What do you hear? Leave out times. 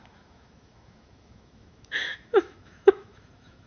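English bulldog snoring in its sleep.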